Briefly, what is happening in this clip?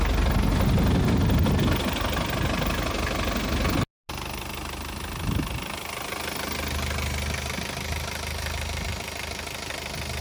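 Mercedes 240D's 2.4-litre four-cylinder OM616 diesel idling steadily after a restart.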